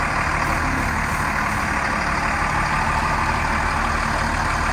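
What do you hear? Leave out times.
2004 Freightliner bucket truck's Mercedes-Benz diesel engine idling steadily.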